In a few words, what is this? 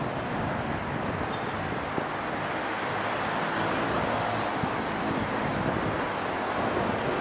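ambient noise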